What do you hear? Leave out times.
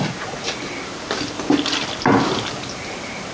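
Wooden spoon stirring and scooping pasta in a frying pan and serving it onto a ceramic plate: irregular knocks and scrapes of the spoon against the pan and plate, a dozen or more scattered through.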